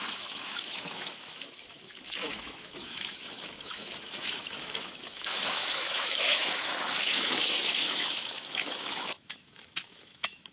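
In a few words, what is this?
cleaver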